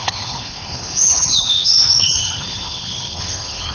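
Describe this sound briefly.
Outdoor forest ambience: a steady high-pitched insect drone over a low background rumble.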